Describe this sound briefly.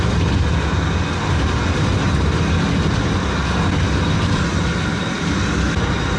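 Water spraying steadily from a handheld grooming-tub sprayer, rinsing shampoo off a small dog's coat.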